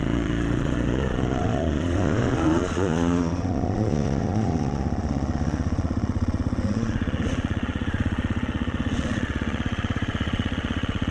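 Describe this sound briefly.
Enduro dirt bike engine running hard close to the microphone, its pitch wavering as the throttle is worked.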